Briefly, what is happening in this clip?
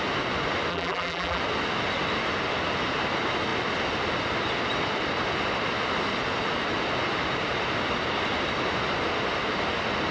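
Steady rushing of a mountain river: an even, unbroken water noise at a constant level.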